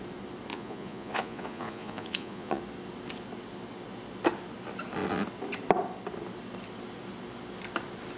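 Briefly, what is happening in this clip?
Hands handling empty plastic bottles on a wooden table while labelling them.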